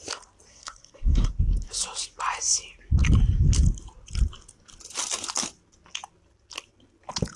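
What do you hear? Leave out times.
Close-miked chewing of soft steamed momos (dumplings): moist mouth sounds and small clicks in uneven bouts, with short pauses between mouthfuls.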